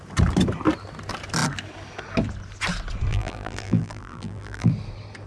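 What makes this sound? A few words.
fish splash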